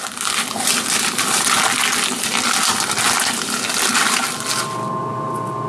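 Dense, irregular crinkling and crackling for about four and a half seconds, then a faint steady hum with a thin tone.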